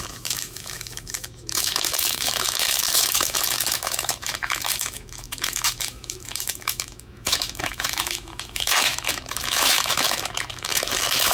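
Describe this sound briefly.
A foil trading-card pack wrapper being torn open and crinkled in the hands.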